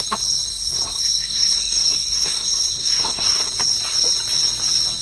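A chorus of insects calling steadily at several high pitches, one of them pulsing about three times a second. Under it are faint rustles of footsteps through undergrowth.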